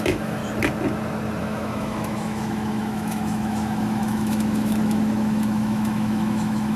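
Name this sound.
hum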